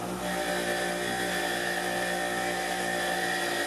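Electric bench grinder running steadily at full speed, having just spun up, while its wire-brush wheel scrubs the last carbon off the nozzle tip of a small steel-mesh spark arrester screen held against it.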